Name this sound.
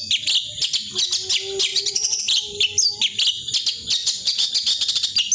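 shrike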